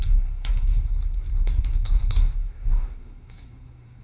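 Typing on a computer keyboard: a quick irregular run of keystrokes for about three seconds, then stopping.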